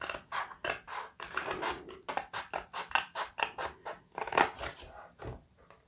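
Stiff cardstock being slid, shifted and rubbed against a plastic paper trimmer, giving a quick series of light, scratchy ticks, about three to four a second.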